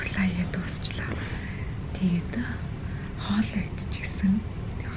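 A woman speaking softly, mostly in a whisper.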